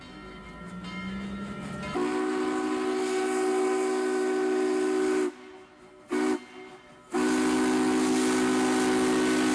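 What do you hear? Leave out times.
Steam locomotive whistle sounding several notes at once in the grade-crossing signal.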